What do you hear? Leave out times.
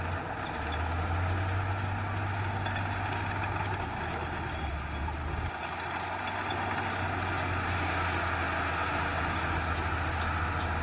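Crawler bulldozer diesel engines running under load while pushing dirt, a loud steady low drone. The engine note shifts several times.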